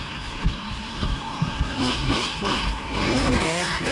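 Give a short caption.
KTM 65SX's 65cc single-cylinder two-stroke engine revving up and down over and over as the bike is ridden hard round a dirt track, pitch climbing and dropping with each gear and throttle change.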